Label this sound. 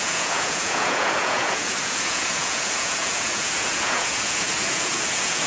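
freefall wind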